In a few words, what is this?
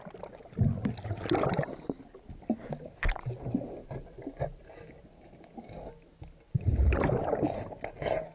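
diver bubbles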